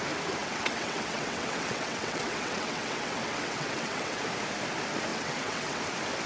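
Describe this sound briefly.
Flowing stream running steadily, with a few faint clicks of a wooden spoon against a steel bowl.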